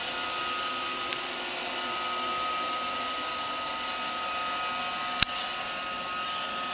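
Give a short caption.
iRobot Roomba robot vacuum running, a steady whirring hiss with a faint whine that comes and goes.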